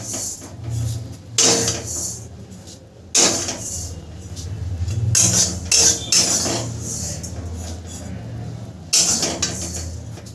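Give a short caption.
Metal spatula scraping roasted sesame seeds out of a metal kadhai.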